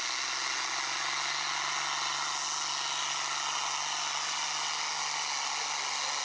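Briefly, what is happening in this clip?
Turbocharged diesel farm tractor pulling a weight-transfer sled at full throttle.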